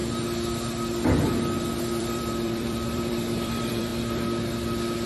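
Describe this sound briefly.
Hydraulic scrap metal baler running: the steady hum of its hydraulic power unit as the cylinders swing the hinged lid.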